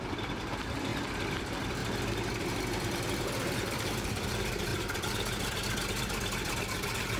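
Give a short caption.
Chevrolet El Camino's 454 big-block V8 running steadily while driving, with road noise. The engine is running rough ('väldigt bludrigt'), possibly because it is still cold; the buyer later puts it down to running rich, likely a stuck carburettor float.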